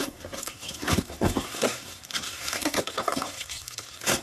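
Plastic packaging wrap crinkling and rustling as a hand rummages through it inside an opened cardboard box, with irregular sharp crackles.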